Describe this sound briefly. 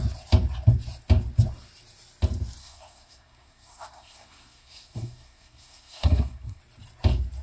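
A gloved hand rubbing and smearing thick black base-coat paint across a canvas, with irregular low thumps in clusters as the hand presses and drags over it.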